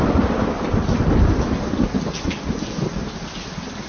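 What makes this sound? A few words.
thunderstorm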